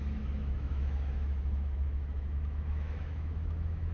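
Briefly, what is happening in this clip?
Steady low drone of a car driving at road speed, heard from inside the cabin, with a few brief swells of noise as other vehicles pass.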